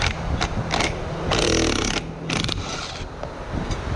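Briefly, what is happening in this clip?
DeWalt cordless impact driver with a socket, backing out the bolts that hold the steel pipe at the front of the cow stalls.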